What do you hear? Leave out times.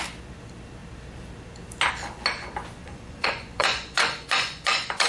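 Hand hammer tapping on steel parts of a Monarch 10EE lathe spindle assembly.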